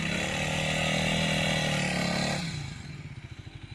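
Motorcycle engine revved and held at high revs for about two and a half seconds, then dropping back to a pulsing idle.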